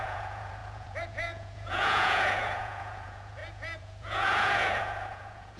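A company of Grenadier Guardsmen giving three cheers for the Queen. The tail of one massed 'hurrah' is followed by two more rounds, each opened by two short 'hip, hip' calls and answered by a long shout from the ranks lasting about a second.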